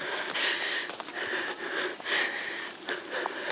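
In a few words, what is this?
breathing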